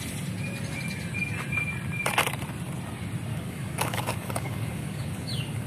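Outdoor yard ambience: a steady low hum, two brief rustling crackles about two and three and a half seconds in, a thin high whistle lasting under two seconds, and a short falling chirp from a small bird near the end. The rooster does not crow.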